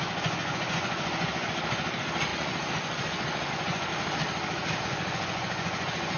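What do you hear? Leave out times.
Sawmill band saw running steadily as it cuts through a large log, with a held tone over its hum.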